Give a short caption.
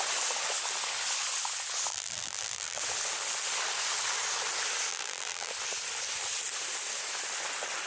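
Raw cut potatoes deep-frying in hot oil in a cast-iron Dutch oven.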